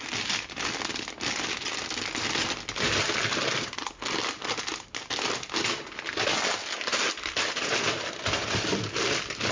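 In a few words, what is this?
plastic bag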